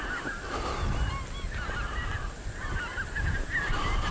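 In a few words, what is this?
goose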